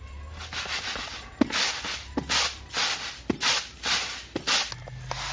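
Raw rice being tossed on a woven bamboo winnowing tray: a rhythmic rushing swish with a light knock about once a second as the grains are thrown up and land back on the bamboo, the usual way of cleaning rice of husk and grit. A louder, steady rushing noise sets in right at the end.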